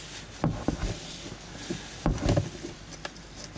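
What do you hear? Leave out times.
About five sharp knocks and clicks, irregularly spaced, from hand work on a Polaris Ranger's air filter housing as the new filter is fitted.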